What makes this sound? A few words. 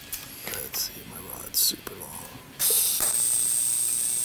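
TIG welder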